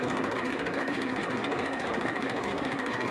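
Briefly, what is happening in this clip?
Massey Ferguson 1035 DI tractor's three-cylinder diesel engine idling steadily, a fast even knock with a faint steady high whine over it.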